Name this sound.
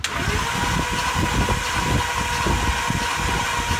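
engine starter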